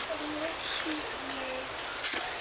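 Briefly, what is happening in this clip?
Steady high-pitched chirring of crickets and other insects in a field, with a few sharp knocks and rustles as the cardboard target box and steel plate are handled.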